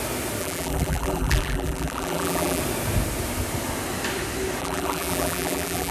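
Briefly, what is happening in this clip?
Air rowing machine being rowed: its fan flywheel spins continuously.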